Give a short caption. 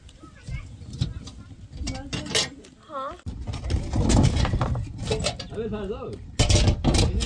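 Metal spatula clinking and scraping on a domed iron saj griddle as thin flatbread is turned over a wood fire, with irregular sharp clicks and knocks throughout.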